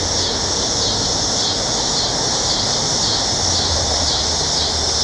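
Steady outdoor ambience: a high-pitched insect chorus with a faint pulsing texture over a steady low rumble.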